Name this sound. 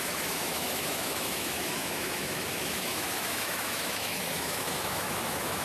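waterfall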